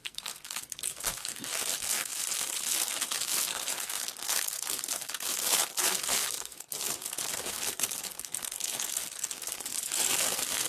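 Clear plastic wrapping crinkling and crackling as a plastic-wrapped bundle of diamond painting drill bags is handled and opened, a dense, irregular run of small crackles.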